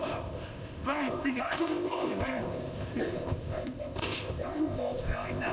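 Boxing cornermen shouting instructions from ringside, imploring their fighter to come forward. There are a couple of sharp thuds among the shouts.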